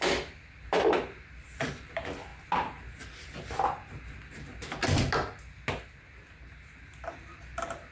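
Irregular plastic clicks and knocks as the auxiliary fan's wiring harness connector is pried apart with a screwdriver and worked loose by hand; the loudest knock comes about five seconds in.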